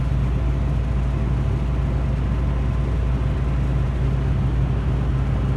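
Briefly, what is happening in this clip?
Reefer refrigeration unit running with a steady, loud, low hum.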